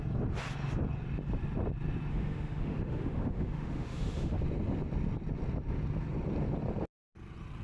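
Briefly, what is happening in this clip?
Motorcycle engine running steadily as the bike is ridden, with an even rushing noise over it.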